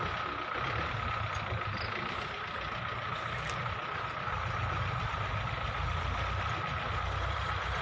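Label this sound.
tractor engine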